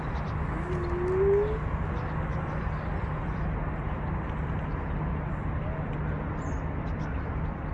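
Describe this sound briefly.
Steady low hum of city ambience.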